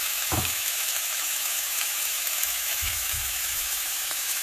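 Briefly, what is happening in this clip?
Red onions, red pepper and raw Italian sausage frying in a skillet: a steady sizzling hiss, with a few short, low thumps along the way.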